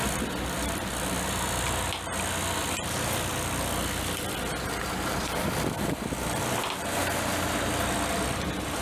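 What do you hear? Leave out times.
Fishing boat's engine running with a steady low hum, under wind and water noise.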